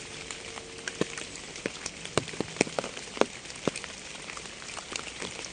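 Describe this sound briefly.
Steady rain hiss with many close raindrops hitting a surface as irregular sharp drips and taps.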